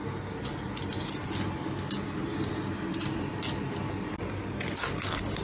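Scattered light clicks and taps of clam shells and tableware as clams are eaten, with a sharper click about five seconds in, over a low steady hum.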